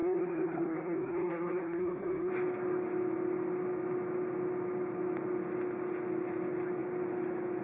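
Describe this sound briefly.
Steady engine hum inside an Airbus A330's cabin as the jet taxis on idle thrust, with one constant droning tone over an even rush of noise.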